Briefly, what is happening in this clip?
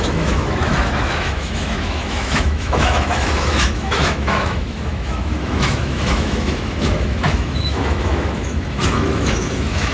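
Freight train of flat wagons loaded with steel coils rolling past close by, with a steady heavy rumble and frequent irregular sharp clacks from its wheels on the rails.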